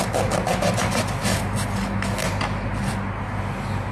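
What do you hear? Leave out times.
A small kitchen knife sawing through a brinjal (eggplant) on a cutting board, slicing it into rounds.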